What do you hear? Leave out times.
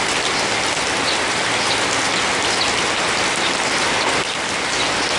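Steady rain: a dense, even patter of drops with scattered individual ticks.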